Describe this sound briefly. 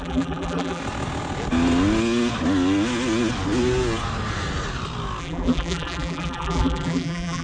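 1999 Honda CR250R's 250 cc two-stroke single-cylinder engine under hard riding, revving up in repeated rising pulls and easing off in between, over wind noise on the helmet microphone.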